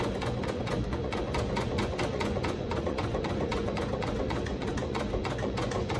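Hand-worked fuel lift pump on a 1919 Cummins 6 hp Hvid stationary oil engine, pumped by its lever to bring fuel up from the base tank into the gravity-feed tank before starting. It makes a rapid, even clicking, about five or six strokes a second.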